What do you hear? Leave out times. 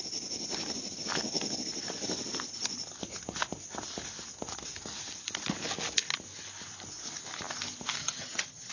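Black fine-tip pen scratching on paper in short, quick strokes, faint, with many small irregular ticks as the nib touches down and lifts.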